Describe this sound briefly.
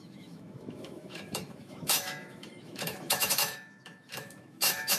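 Sharp metallic clicks and knocks of a socket and long extension on a red cordless power tool being seated and worked on a front wheel hub's axle nut.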